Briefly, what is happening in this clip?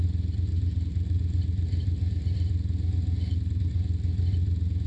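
Polaris RZR side-by-side's engine running as it works over a rocky trail, with a few knocks.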